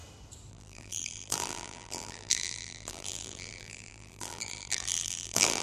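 Badminton rackets striking the shuttlecock in a fast rally, several sharp hits a second or so apart, with players' shoes squeaking on the court floor in between.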